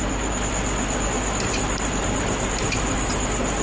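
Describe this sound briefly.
Computer mouse clicking: a scattering of short, sharp clicks at irregular intervals, as run-stitch points are placed one by one. Underneath is a steady hiss with a thin, high-pitched whine.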